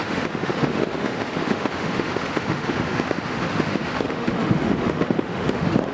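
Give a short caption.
Many fireworks and firecrackers going off at once across a city: a dense, unbroken barrage of overlapping bangs and crackling with no pause.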